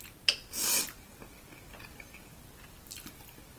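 Eating taco soup from a glass bowl with a metal spoon: a sharp click about three-quarters of half a second in, a short wet mouth sound just after a second, then faint chewing.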